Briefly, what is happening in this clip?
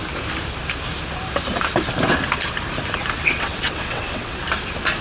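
Scattered light clicks and taps, with a few short, faint bird chirps.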